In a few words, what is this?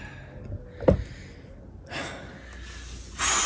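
handheld vacuum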